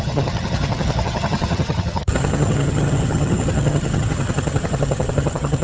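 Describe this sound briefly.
Boeing CH-47 Chinook tandem-rotor helicopter in flight.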